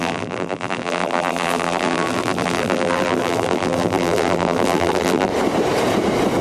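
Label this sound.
freight train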